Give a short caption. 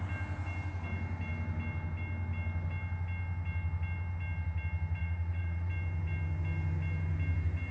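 Railroad grade-crossing bell ringing steadily over the low hum of an approaching diesel freight locomotive.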